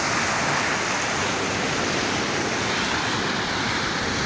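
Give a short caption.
Ocean surf breaking and washing up a sandy beach, the hiss of the water swelling and ebbing as each wave comes in and draws back.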